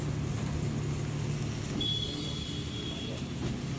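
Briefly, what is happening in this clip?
Steady engine hum and road noise heard from inside a moving bus.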